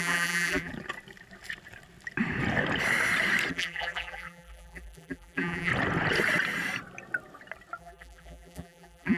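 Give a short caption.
Scuba diver breathing through a regulator underwater.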